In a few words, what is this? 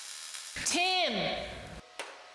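welding arc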